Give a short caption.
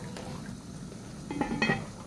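A metal ladle stirring a pot of simmering stew, with many light clinks of the ladle and utensils against the metal pot and lid.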